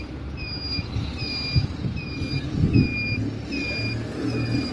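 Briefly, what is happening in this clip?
Pedestrian crossing signal beeping.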